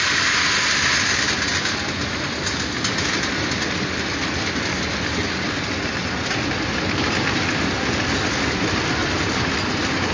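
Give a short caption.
Ball chocolate wrapping machine running, a steady mechanical clatter and rattle.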